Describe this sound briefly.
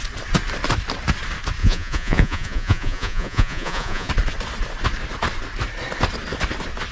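Mountain bike moving along a soft sand track, rattling with irregular clicks and knocks.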